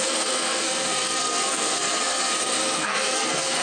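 iRobot Roomba robot vacuum running with a steady whir and a faint hum, with one brief louder sound about three seconds in.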